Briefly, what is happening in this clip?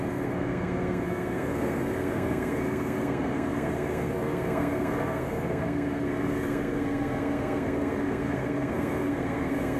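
Airbus A330-200 being pushed back by a tug on a towbar at the nose gear: a loud, steady mechanical drone with several held tones and little change in pitch.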